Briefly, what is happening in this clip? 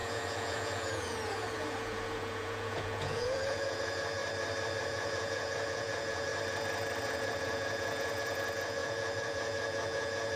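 Milling machine running steadily while cutting gear teeth.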